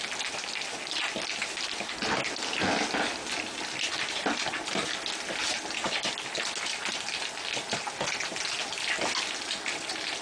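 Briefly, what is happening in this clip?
A litter of weaning-age Kerry Blue Terrier puppies eating together from a multi-bowl feeder with stainless steel bowls: a busy, irregular patter of many small wet clicks and smacks from their mouths in the food and against the metal bowls.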